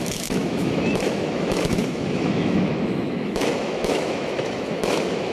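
Fireworks going off overhead: a string of sharp bangs, roughly one a second, over a continuous noisy crackle, from aerial shells bursting in the sky.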